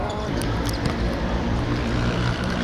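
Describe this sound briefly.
Outdoor sports-ground ambience.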